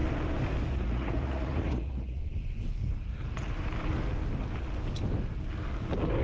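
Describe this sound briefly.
Wind buffeting a helmet-mounted camera's microphone over the rumble and hiss of mountain-bike tyres on dirt and boardwalk during a fast downhill run.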